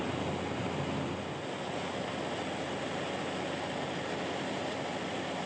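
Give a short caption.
Floatplane's propeller engine and airflow heard from inside the cabin in cruising flight.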